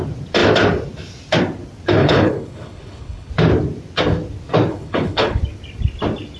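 A long-handled tool repeatedly strikes and scrapes in a roof gutter, digging out packed volcanic ash. About a dozen sharp, irregular knocks, each with a short ringing tail, coming more sparsely and more faintly toward the end.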